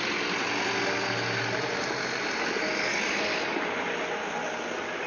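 Diesel engine of a Mitsubishi Colt Diesel dump truck running as the truck moves off. Its steady engine note drops away about two seconds in.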